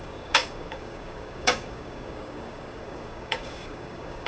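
Wooden spatula stirring chopped garlic in a coated frying pan, knocking against the pan in a few sharp taps at irregular intervals.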